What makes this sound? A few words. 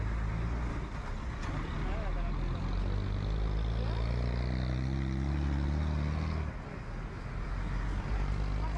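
street traffic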